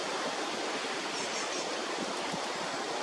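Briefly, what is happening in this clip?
Steady rushing outdoor noise, like wind in the trees.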